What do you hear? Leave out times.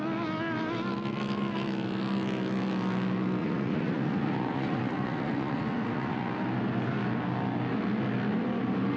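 UTV race engines running hard on a dirt track, the revs rising and falling as the side-by-sides race by.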